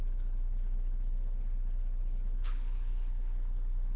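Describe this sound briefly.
Mack Granite truck's diesel engine idling steadily.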